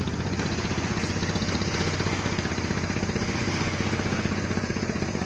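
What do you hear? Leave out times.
An engine running steadily at one low, unchanging pitch, with voices faintly in the background.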